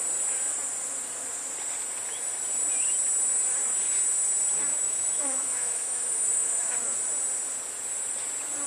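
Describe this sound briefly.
Loud, steady, high-pitched cicada chorus with flies buzzing, over scattered short rustles and crunches of a giraffe stripping and chewing acacia leaves close by.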